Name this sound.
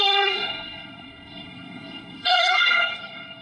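train horn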